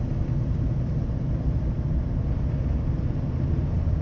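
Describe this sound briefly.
Scania V8 lorry engine and road noise heard inside the cab while driving: a steady low rumble with a constant engine drone.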